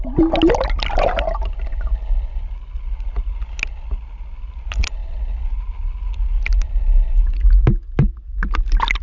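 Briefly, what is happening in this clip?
Sea water sloshing and splashing around a camera's waterproof housing as it is dipped at and just below the surface, muffled, with a heavy low rumble and irregular sharp splashes and knocks as it breaks the waterline.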